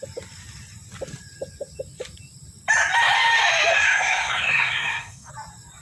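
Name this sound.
rooster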